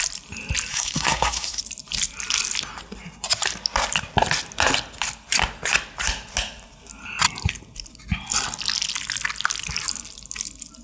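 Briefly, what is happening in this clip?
Wooden chopsticks mixing noodles into thick black-bean sauce in a plastic delivery bowl.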